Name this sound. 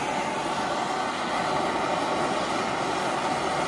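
propane torch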